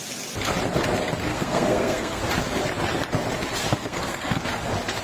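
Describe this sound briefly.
Hailstones falling and striking the ground, first as a steady high hiss.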